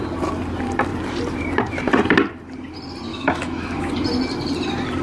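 Goat kids crowding and biting at a hand-held tomato: scattered sharp knocks and clicks, the loudest cluster a little past one and a half seconds in. A small bird sings short, high warbling phrases in the background.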